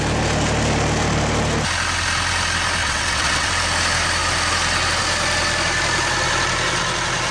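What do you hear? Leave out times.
Farm tractor diesel engine running steadily while haymaking.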